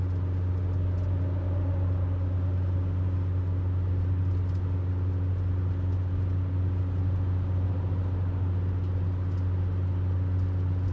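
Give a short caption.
Steady, deep hum of a van's engine and tyres heard from inside the cab while driving through a road tunnel.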